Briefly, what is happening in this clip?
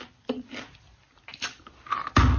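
Close-miked biting and crunching of a hard, chalky clay block, with sharp crackly snaps and chewing throughout.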